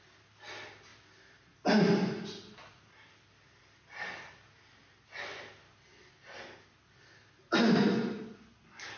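A man breathing hard while he recovers from a high-intensity interval, out of breath: heavy exhalations roughly every second, two of them loud, forceful puffs about one and a half and seven and a half seconds in.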